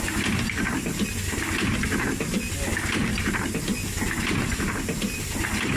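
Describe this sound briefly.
SKP-1N rotary coffee capsule filling and sealing machine running.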